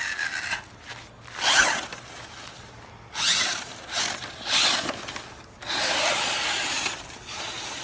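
Radio-controlled car driven over grass in short bursts of throttle: its motor whines, rising and falling in pitch with each burst, several times over, with tyres scuffing through the grass.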